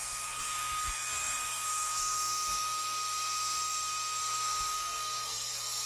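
Small propellers of a light-up flying ball toy running with a steady high whine, which drops out briefly near the end.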